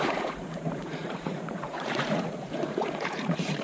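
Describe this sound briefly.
Shallow river water running and lapping over rocks, with gusts of wind buffeting the microphone and scattered small knocks and splashes.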